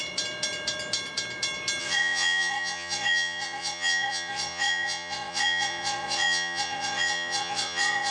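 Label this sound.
train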